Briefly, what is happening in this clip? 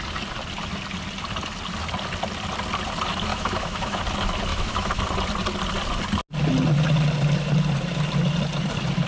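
Spring water trickling and splashing steadily into a plastic jerry can as it is filled from a small hillside spring.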